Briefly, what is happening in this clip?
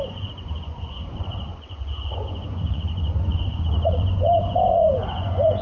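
Turtle dove cooing in short phrases of rising-and-falling notes.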